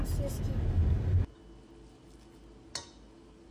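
A loud low rumble that cuts off abruptly about one and a half seconds in, leaving a faint steady hum. Near the end comes a single light clink against a ceramic bowl as shredded chicken is laid into it.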